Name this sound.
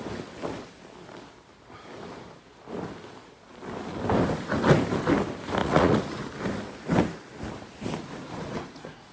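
bed linen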